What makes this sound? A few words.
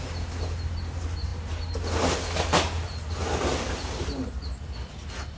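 plastic sacks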